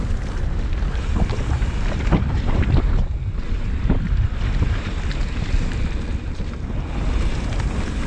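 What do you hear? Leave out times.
Wind buffeting the microphone of a camera riding on a mountain bike descending at speed on a rough dirt and grass trail, over a steady rumble of tyres and drivetrain rattle with frequent small knocks from bumps.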